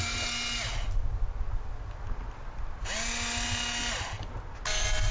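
Small electric pump of a bug-killer jug's spray wand, whining in three short bursts of about a second each. On each trigger press the pump spins up, then winds down when it is let go.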